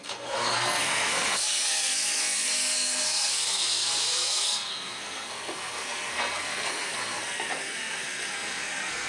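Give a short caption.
Table saw ripping a pine 2x8 lengthwise.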